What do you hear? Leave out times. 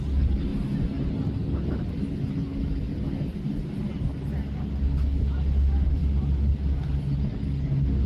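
Gondola lift running.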